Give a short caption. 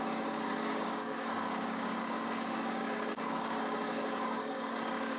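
Bench scroll saw running steadily as it cuts through a melamine board.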